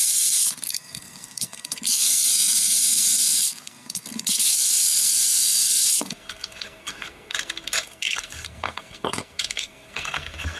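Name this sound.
electric screwdriver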